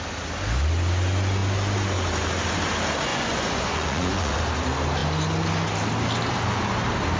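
Cars pulling away and driving across a railway level crossing, engines accelerating from about half a second in, over steady traffic and tyre noise.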